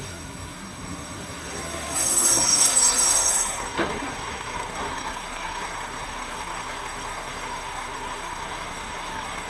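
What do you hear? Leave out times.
Garbage truck running with a steady whine as it tips its load of trash out onto the floor.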